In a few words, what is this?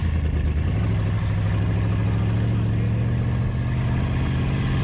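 car engine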